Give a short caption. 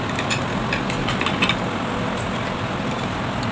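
Metal spoon and wooden chopsticks clinking and scraping against a ceramic rice bowl while eating: a scattered series of light clicks.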